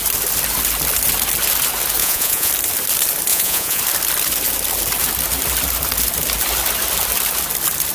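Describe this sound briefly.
Wood campfire crackling and popping steadily, with a low rumble underneath.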